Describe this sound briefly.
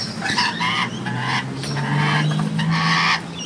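Rainbow lorikeets chattering with a continuous stream of short, shrill screeching calls, with wings flapping and splashing in the birdbath water now and then as they bathe.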